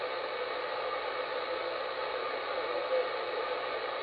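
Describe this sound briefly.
CB radio on channel 38 (27.385 MHz) on receive, its speaker giving a steady hiss of static and band noise between transmissions, with faint wavering tones in it.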